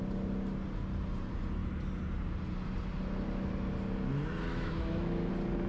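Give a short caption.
Ford Mustang's engine and exhaust droning steadily from inside the cabin at highway speed, mixed with road noise.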